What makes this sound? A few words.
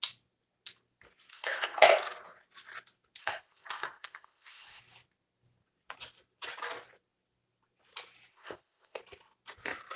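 chewing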